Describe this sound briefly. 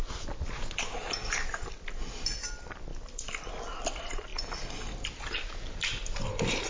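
Close-miked chewing of soft noodles, with a metal fork clicking and scraping against a glass bowl in many irregular sharp ticks.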